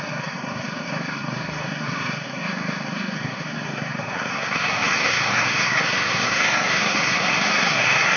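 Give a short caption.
Simplicity front-deck riding mower's engine running steadily as the mower drives over grass.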